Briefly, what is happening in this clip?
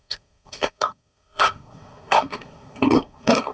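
A person chewing crunchy food close to the microphone.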